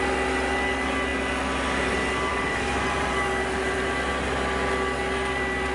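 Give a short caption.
Case IH Maxxum 140 tractor engine running at steady revs under load as it pulls a drag harrow through the soil, with a steady whine riding over the engine note.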